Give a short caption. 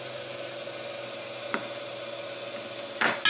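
Small hand tools handled on a workbench: a soldering iron and metal tweezers picked up and set down.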